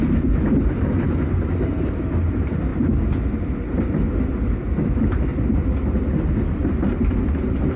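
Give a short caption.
R188 subway train running between stations, heard from aboard: a steady rumble of wheels on rail with frequent clicks over rail joints.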